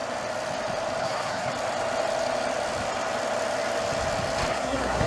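Railway locomotive running slowly through a station: a steady mechanical hum with one constant whining tone, and a low rumble that grows about four seconds in.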